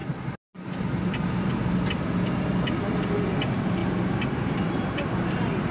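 Steady engine and road noise inside a moving car's cabin, with a turn-signal indicator ticking evenly, about once every three-quarters of a second.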